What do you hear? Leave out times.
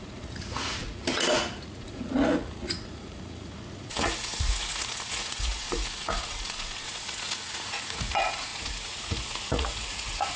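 Dishes and a utensil clinking and knocking against one another.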